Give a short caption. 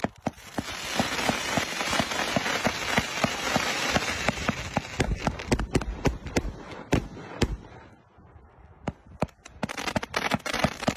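ShanZao 'Flower King' 520-shot fireworks cake firing, shots launching and bursting in fast succession. The barrage comes in long sequences broken by a few brief lulls.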